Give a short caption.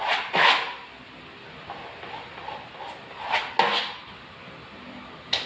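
Wallpaper being smoothed and pressed onto a wall by hand: two longer rustling swipes.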